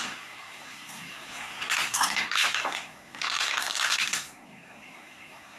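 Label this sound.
chip bag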